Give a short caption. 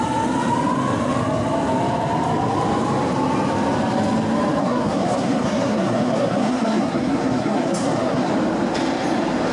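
Paris Métro train pulling out of the platform.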